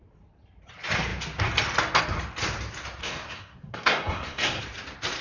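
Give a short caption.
Wooden pit handloom being worked.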